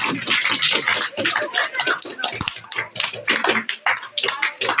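A small crowd clapping, with many quick uneven claps, while several people talk over it.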